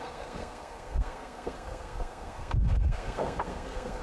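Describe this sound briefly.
Honey bees buzzing steadily around an opened hive.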